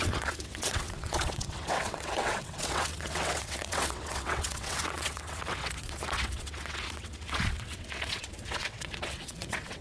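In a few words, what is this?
footsteps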